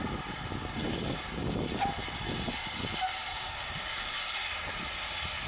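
Wind buffeting the microphone in irregular low rumbles over a steady hiss, with a short sharp click a little over one and a half seconds in.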